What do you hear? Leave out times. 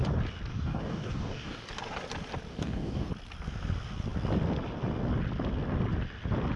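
Wind buffeting a handlebar-mounted action camera's microphone as a mountain bike descends a dirt forest trail at speed. Tyres roll over dirt and leaves, with short knocks and rattles from the bike over bumps.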